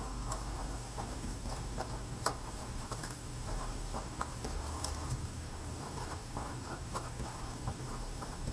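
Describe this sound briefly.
Felt-tip pen writing on a sheet of paper: faint scratching strokes with a few light ticks.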